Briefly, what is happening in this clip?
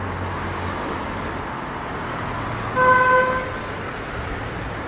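City street traffic.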